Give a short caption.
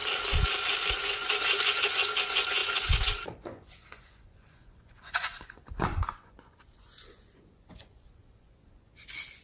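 Glitter and sequins rattling inside toy-shaped plastic containers as they are shaken out over slime, in two long spells, with clicks and taps of the plastic containers and lids in between.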